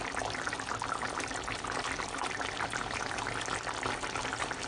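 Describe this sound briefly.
Tilapia and yam curry broth boiling in a pot, a steady bubbling with many small pops.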